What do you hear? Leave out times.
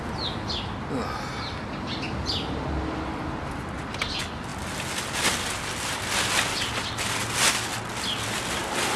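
Clear plastic wrapping crinkling and rustling as it is handled and pulled off the parts of a rollator walker.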